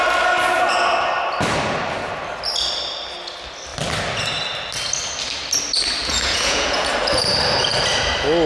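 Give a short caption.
Indoor football match on a hard sports-hall floor: repeated ball kicks and bounces, echoing in the hall, with players calling out to one another and occasional short squeaks.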